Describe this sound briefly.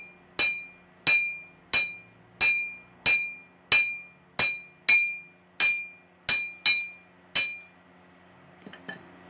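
Hand hammer striking red-hot leaf-spring steel on an anvil, about sixteen evenly paced blows, each leaving a short bright ring.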